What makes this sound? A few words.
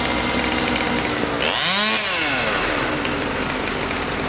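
chainsaw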